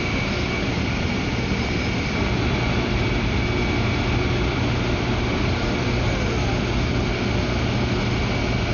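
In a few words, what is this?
machine drone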